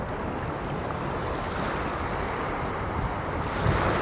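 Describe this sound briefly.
Small sea waves washing on a pebble beach, with wind noise on the microphone.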